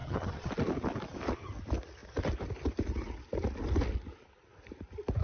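Water splashing and sloshing close to a camera held in and just under the water while someone swims, with a rapid run of irregular muffled knocks and thuds. It eases off about three and a half seconds in, then starts again near the end.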